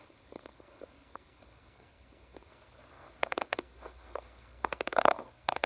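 Wooden popsicle sticks being handled and pressed together: a few faint ticks at first, then a run of quick, sharp clicks and clacks in the second half.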